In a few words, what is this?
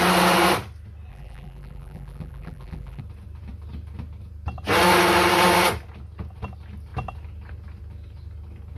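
stick blender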